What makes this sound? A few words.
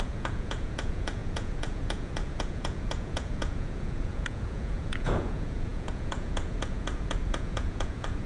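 hand tool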